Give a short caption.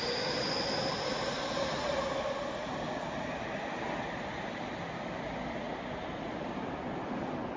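A Tokyu 3000 series train's Toshiba IGBT-VVVF inverter whines as the train pulls away from an underground station.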